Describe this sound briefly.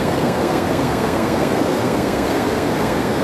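Running water rushing steadily, an even hiss with no breaks, splashes or changes.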